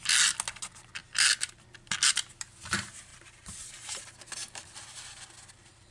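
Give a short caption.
Cardstock and paper being handled on a work mat.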